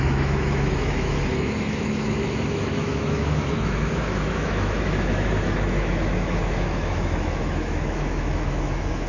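Intercity coach bus engine pulling up a steep climb under load as the bus passes close by, with a steady low hum over the rush of tyres on a wet road.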